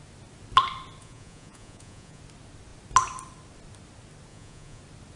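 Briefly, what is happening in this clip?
Water dripping in a slow, even rhythm.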